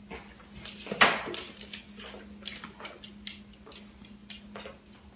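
Dogs moving about on a laminate floor: claws clicking and scrabbling in short irregular taps, with a louder scuffle about half a second in as the Labrador shifts on and off its bed.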